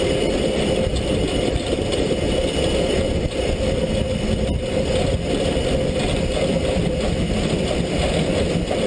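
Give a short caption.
Steam locomotive on the move, heard from up against its side: a loud, steady running noise of the engine and its wheels on the rails.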